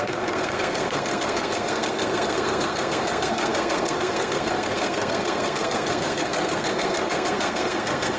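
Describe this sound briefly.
Brother SQ9130 computerized sewing machine stitching a programmed lettering pattern, the name "Mary". A few light clicks come first.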